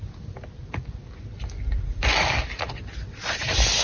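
Hands rubbing and smoothing a sheet of paper flat, a soft papery rustle starting about two seconds in and lasting about a second, with a few faint light ticks before it.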